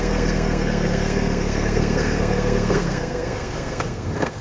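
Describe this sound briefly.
Small utility vehicle's engine running steadily, heard from the driver's seat.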